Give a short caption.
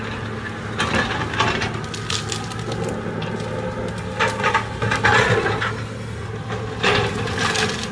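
Excavator's diesel engine running steadily, with repeated cracking and crunching from its bucket and tracks working through wood and earth.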